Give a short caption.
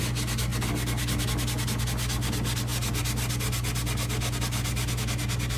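Cloth rag rubbing tung oil into bare sanded wood, faint quick back-and-forth strokes.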